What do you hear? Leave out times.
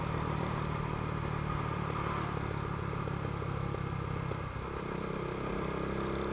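Dafra Next 250 motorcycle's single-cylinder engine running steadily at road speed, heard from the rider's seat. Its note steps to a new pitch a few times.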